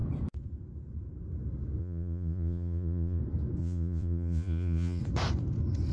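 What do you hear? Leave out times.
Car road and engine noise heard inside the cabin while driving.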